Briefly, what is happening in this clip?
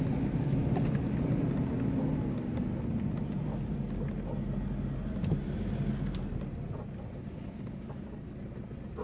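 Vehicle engine running steadily, heard from inside the cab while driving a rough dirt track, with scattered knocks and rattles from the bumps.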